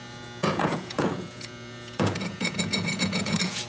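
Metal tube and threaded rod knocking and clinking against a metal tool cart as the T-handle tool is put together: three sharp knocks in the first half, then a rattling clatter near the end. A steady electrical hum runs underneath.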